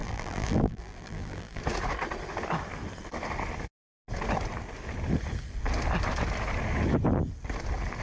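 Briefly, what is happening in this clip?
Mountain bike on a dirt trail: a steady rush of wind on the microphone over tyre and frame noise.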